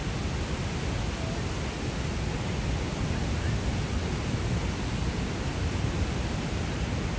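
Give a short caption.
Steady, loud, unbroken rushing roar of Niagara Falls' water heard up close.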